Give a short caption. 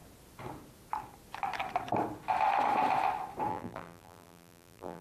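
Backgammon checkers and dice clicking on the board.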